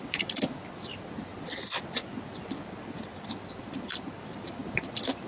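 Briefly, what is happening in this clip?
Brand-new oracle cards being peeled apart and laid on a pile one at a time: scattered soft clicks and snaps of card edges.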